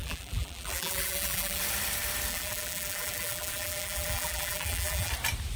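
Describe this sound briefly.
Handheld cordless power driver whirring steadily as it backs out the bolts on a lawnmower engine's fan cover.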